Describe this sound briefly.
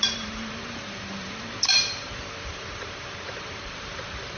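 Metal fork and spoon clinking and scraping against ceramic plates during a meal.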